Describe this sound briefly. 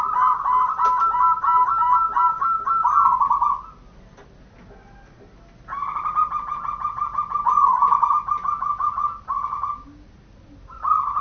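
Zebra dove (perkutut) cooing: several bouts of rapid, staccato cooing notes separated by pauses.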